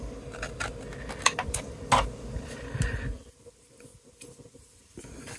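Scissors snipping cardstock and the sheet being handled: a few faint, sharp clicks and light rustles during the first three seconds.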